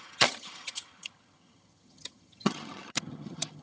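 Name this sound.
gunshot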